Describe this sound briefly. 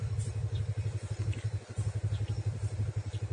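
A small engine running steadily nearby, an even low drone that does not rise or fall. Over it come faint soft clicks and squelches of thick batter being worked by hand in a plastic basin.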